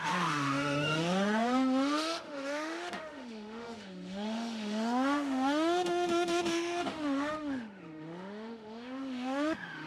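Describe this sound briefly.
Straight-piped Audi R8 doing donuts.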